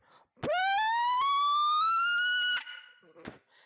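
A child's very loud, high-pitched shriek held for about two seconds, rising steadily in pitch and then cutting off.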